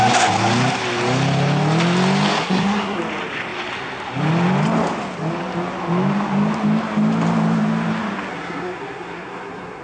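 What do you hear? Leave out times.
Renault Clio rally car engine revving hard, its pitch climbing and dropping over and over through gear changes and lifts.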